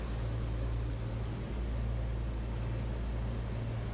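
Cabin cruiser underway: the steady drone of its engines, with the rush of wind and water along the hull.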